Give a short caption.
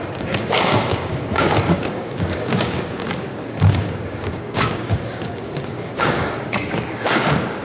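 Badminton rally.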